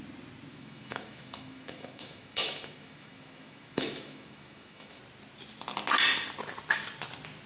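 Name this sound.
plastic container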